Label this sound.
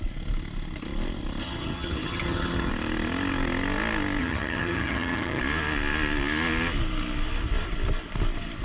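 dirt bike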